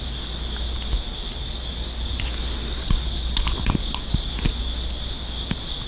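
Scattered light clicks and taps, mostly between about one and a half and four and a half seconds in, as a gel-nail dual-tip tool presses foil film onto a long false nail, over a steady faint high hiss.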